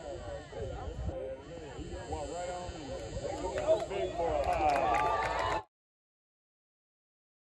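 Several spectators' voices, indistinct chatter and calls that grow louder near the end, then the sound cuts off abruptly about five and a half seconds in, leaving dead silence.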